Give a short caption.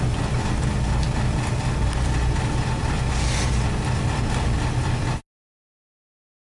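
Steady low hum with a few scattered light knocks and taps: crutch tips and footsteps on wooden practice stairs and a hard floor.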